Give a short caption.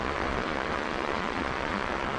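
Steady rushing of river water, with a few faint brief ticks.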